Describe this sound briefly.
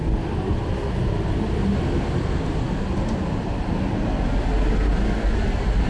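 Road traffic on a town street.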